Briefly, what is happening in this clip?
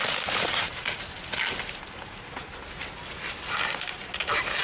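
Dry corn leaves and husks rustling and crackling in several bursts, with sharp snaps, as corn is picked by hand.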